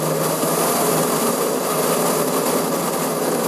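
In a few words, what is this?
car road noise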